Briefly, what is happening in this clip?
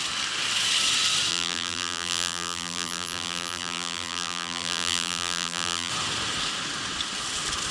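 Steady rushing of wind over a helmet-mounted camera's microphone during a fast ski descent, mixed with skis sliding and scraping on packed snow.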